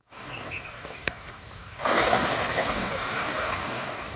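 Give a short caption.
An Asian elephant splashing and sloshing about in a muddy pond as it sinks into the water and moves, with louder surges of splashing a few times.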